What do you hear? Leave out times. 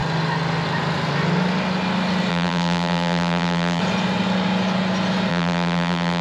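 Twin GM Detroit Diesel 6-71 two-stroke diesel engines of a Euclid TC-12 crawler dozer running. The engine speed steps up and down several times as the dozer works.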